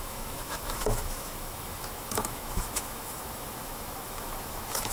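A few light clicks as a flat clay blade is pressed down through a sheet of polymer clay onto the work surface to trim off the excess, over a steady background hiss.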